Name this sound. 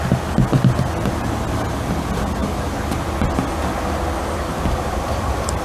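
finger taps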